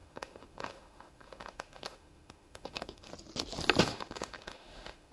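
Small plastic packet cut with small scissors and pulled open: scattered crinkles and snips, with a louder burst of crinkling and tearing about three and a half seconds in.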